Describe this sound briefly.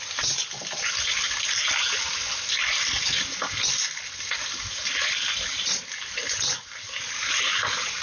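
Bok choy stir-frying in a stainless steel wok: a few sharp clinks of the metal spatula on the wok.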